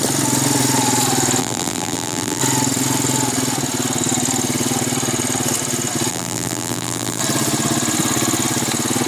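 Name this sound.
ATV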